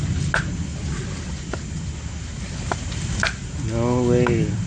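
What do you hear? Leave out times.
Wooden baton striking the spine of a small fixed-blade cleaver (Gerber Tri-Tip), driving the blade down into an upright stick to split it: about seven sharp knocks at irregular intervals.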